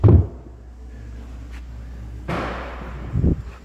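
A hatchback's carpeted boot floor cover is dropped into place with a low thud. Then the tailgate swings down and shuts with a thud and a sharp latching knock near the end.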